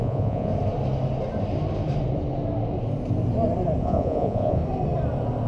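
Voices talking in the background over a steady low rumble and hum, with a few clearer words near the end.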